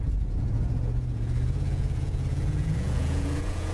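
1968 Pontiac GTO's 400 four-barrel V8, heard from inside the cabin while driving: a steady low drone that rises in pitch about three seconds in as the throttle opens and the automatic transmission kicks down.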